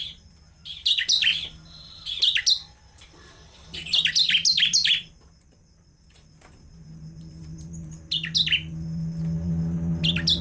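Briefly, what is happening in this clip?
Bar-winged prinia (ciblek) singing short, fast, high-pitched trilled phrases again and again with brief gaps.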